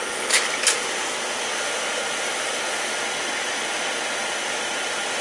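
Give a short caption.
Kodak Carousel slide projector running with a steady fan noise.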